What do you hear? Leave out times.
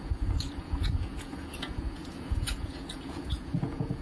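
Close-miked eating by hand: fingers squishing rice mixed with dal on a steel plate, and chewing with many small wet clicks and low thumps, over a steady low hum.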